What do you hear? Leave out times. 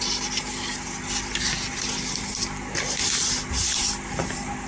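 Pages of an old paper instruction booklet being handled and turned.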